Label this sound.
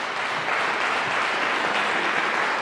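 audience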